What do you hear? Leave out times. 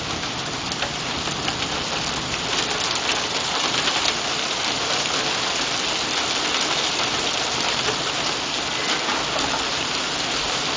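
Steady rain during a thunderstorm: an even hiss of falling water with scattered sharp drips.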